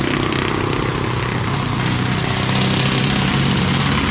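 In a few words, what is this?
motorcycle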